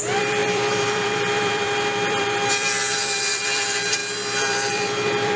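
Table saw motor spinning up to speed, then running with a steady whine. About two and a half seconds in, the blade cuts through a wooden test piece for about a second and a half, a test pass to check the blade height.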